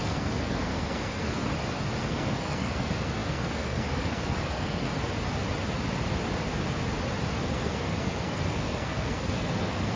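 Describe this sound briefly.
Creek water rushing steadily over a concrete weir and down through boulders, a loud even rush with no breaks.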